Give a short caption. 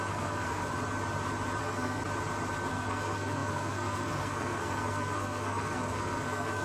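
Sliding-table panel saw running without cutting, a steady motor hum with a thin high whine from the spinning blade.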